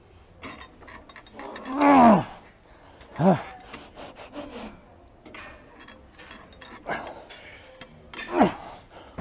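A man grunting with effort while pushing a set on a chest fly machine toward failure: four loud, strained grunts, about one and a half and three seconds in and twice near the end, with faint clicks between them.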